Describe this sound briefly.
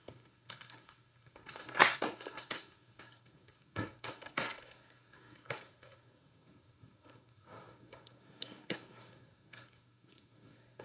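Plastic screen bezel being pressed onto a laptop lid: its clips snap into place in irregular clusters of clicks and creaks, with short pauses between.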